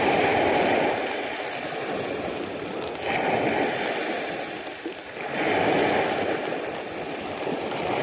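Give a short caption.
Small sea waves breaking and washing up a beach.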